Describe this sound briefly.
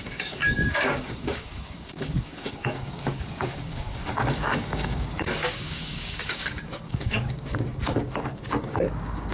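Metal spatulas clacking and scraping on a flat-top griddle while food sizzles on the hot plate, with stretches of steadier frying hiss.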